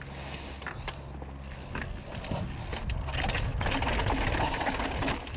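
Bike rolling down a rocky trail: tyres crunching and the bike rattling over rocks, with wind rushing on the microphone. The rattling gets louder and busier about halfway through.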